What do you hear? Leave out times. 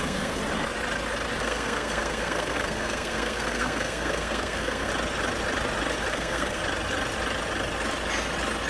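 A steady vehicle engine running.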